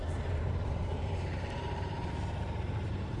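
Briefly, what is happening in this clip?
An engine idling steadily nearby, a continuous low drone.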